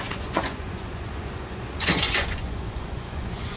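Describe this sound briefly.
Scattered sharp clicks and light knocks, a few single ones and a quick cluster of taps: hard plastic parts and small components of a disassembled laser printer being handled.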